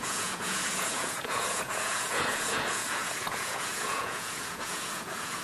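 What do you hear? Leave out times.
Soapy sponge scrubbing a stainless steel sink basin: steady wet rubbing in repeated quick back-and-forth strokes.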